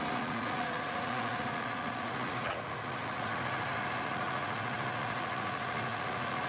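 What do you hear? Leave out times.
1997 Komatsu PC300LC-6LC excavator's 8.3-litre six-cylinder turbo diesel engine running steadily.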